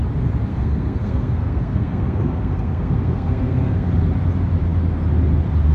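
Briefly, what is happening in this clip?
Steady low outdoor rumble that swells and dips slightly, with a few faint, high, distant bird chirps.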